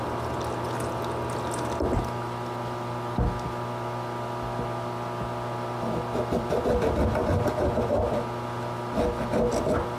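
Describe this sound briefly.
Water running from a kitchen tap while oranges are rubbed and washed under the stream.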